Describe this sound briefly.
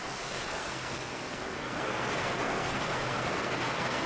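Ocean surf: waves breaking and washing up a sandy beach.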